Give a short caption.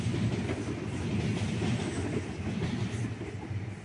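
Electric commuter train passing close by: a loud rumble of wheels on rails with a few sharp clacks.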